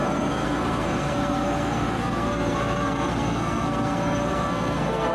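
Nathan K5LA five-chime air horn on an approaching CSX C40-8W freight locomotive: a blast that ends just after the start, then the rumble of the train, then another long blast beginning near the end.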